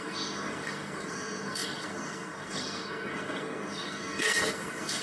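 A steel spoon clinks sharply once against a metal utensil about four and a half seconds in, followed by a lighter tap. Before that only a faint hiss, with soft high chirps repeating about every half second.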